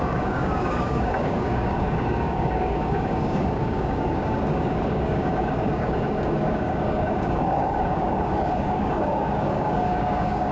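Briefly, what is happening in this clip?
Keihan electric train running at speed, heard from inside the passenger car: a steady rumble of wheels on rail, with a faint whining tone that comes and goes.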